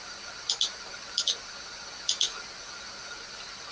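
Computer mouse clicking: three quick pairs of clicks, under a second apart, in near silence.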